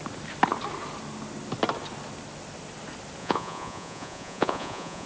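Tennis rally: a racket hitting the ball and the ball bouncing on the hard court, about six sharp pops roughly a second apart, over a faint steady hum.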